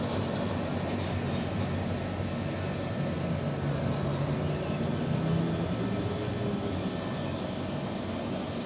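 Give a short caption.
Road traffic crossing a steel truss bridge, heard as a steady low rumble and hum of engines and tyres.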